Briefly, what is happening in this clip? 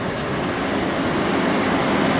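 Passenger train of coaches rolling through station trackwork.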